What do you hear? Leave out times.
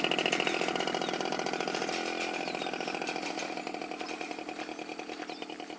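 Small motorcycle towing a side-mounted cargo cart passing by.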